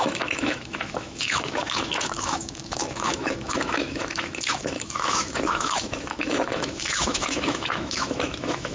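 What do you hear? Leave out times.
Close-miked biting and chewing of crispy french fries: a steady run of crunches one after another.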